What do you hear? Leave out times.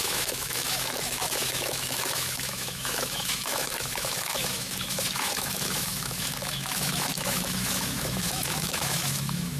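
Dry clumps of brown sand-cement dirt crumbled and crushed by hand, with irregular gritty crunching and crackling and a hiss of powder falling from the hands.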